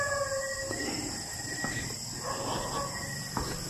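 Night insects, crickets among them, chirring steadily as a high, continuous background, with a couple of faint knocks.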